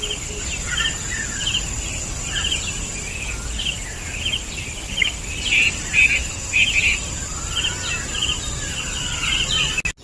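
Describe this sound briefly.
Birds chirping faintly in open country, with many short repeated calls.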